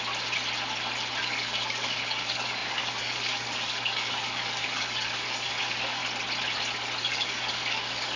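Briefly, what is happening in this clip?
Aquarium filter running, its water splashing and trickling steadily into the tank, over a steady low hum.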